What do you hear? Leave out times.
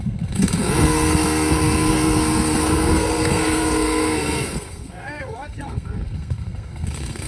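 Pole saw cutting tree limbs.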